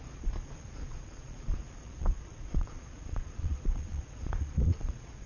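Footsteps of a person walking on a packed dirt road, low thuds about two a second.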